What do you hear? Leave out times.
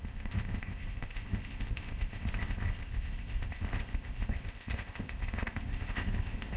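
Mountain bike riding fast down a dirt forest trail, heard from a handlebar-mounted camera: heavy wind rumble on the microphone over tyre noise, with sharp rattling knocks as the bike hits bumps.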